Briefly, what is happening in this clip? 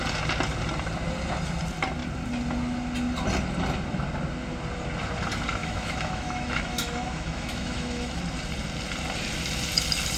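Sany crawler excavator's diesel engine running steadily while its bucket drops loads of soil and stone into a steel tipper body, the material pouring and rattling in several spells.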